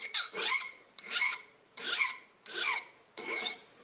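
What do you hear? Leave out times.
Hand file cutting notches into the edge of a cold-forged spoon-metal arrowhead held in a wooden vise. About eight separate strokes come first.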